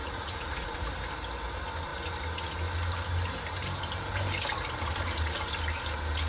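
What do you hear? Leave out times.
Kitchen faucet running a thin stream into a stainless steel sink, splashing over hands and squid as it is rinsed.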